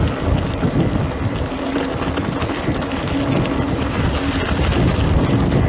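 Wind buffeting the microphone over the steady rumble of mountain-bike tyres rolling on a dirt track.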